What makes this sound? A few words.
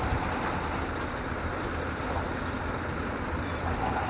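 vehicle engine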